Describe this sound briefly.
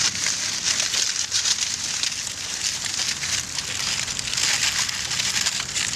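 Aluminium foil being handled, crumpled and crinkled, a continuous dense crackle.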